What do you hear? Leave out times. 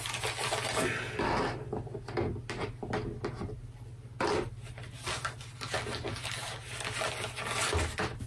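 Small plastic diamond-painting tools and a stack of plastic baggies being handled and packed away: light plastic rustling with a few sharp clicks and taps, the loudest late on, over a low steady hum.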